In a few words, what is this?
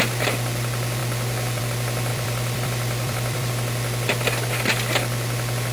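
slide projector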